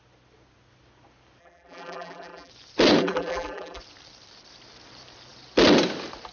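Capped bottles of home-brewed beer bursting from fermentation pressure: a hiss comes in about one and a half seconds in, then two loud bangs about three seconds apart, each trailing off in crackling and breaking glass.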